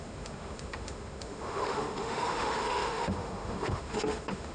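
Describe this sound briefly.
A hooked fish being landed into a wooden boat: splashing water as the landing net goes in.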